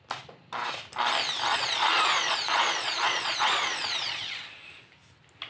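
Bosch GSB 550 impact drill running for a few seconds, its whine falling in pitch again and again, loudest in the middle and dying away; a click at the start and another near the end.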